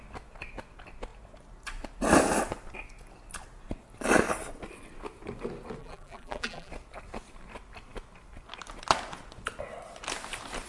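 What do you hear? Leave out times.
A person eating kong-guksu (noodles in cold soybean-milk broth) and kimchi at close range.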